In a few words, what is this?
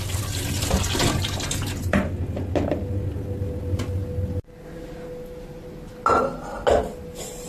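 water tap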